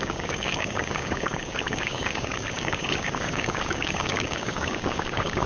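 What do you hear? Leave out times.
A large iron wok of yak rib stew boiling hard on high heat: thick red broth bubbling and popping densely and without a break.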